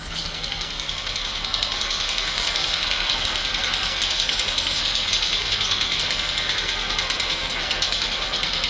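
A steady, even mechanical rumble with a hiss.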